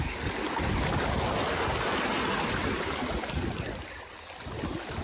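Small waves washing and splashing over the rocks at the water's edge. The wash swells about a second in and ebbs away after about four seconds, with wind rumbling on the microphone underneath.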